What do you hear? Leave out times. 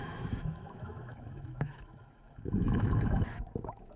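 Scuba diver breathing through a regulator underwater: three exhalations, each a burst of gurgling, bubbling rush, with quieter gaps between them.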